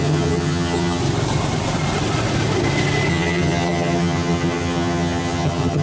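Steady low engine hum, like a motor vehicle running, with a couple of short soft knocks near the end.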